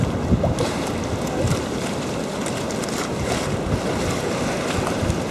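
Steady outdoor rush of wind on the microphone, with occasional low buffets.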